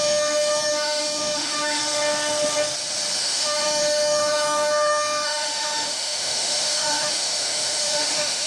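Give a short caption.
CNC router spindle cutting wood: a steady high-pitched whine over a hiss from the bit chipping through the timber.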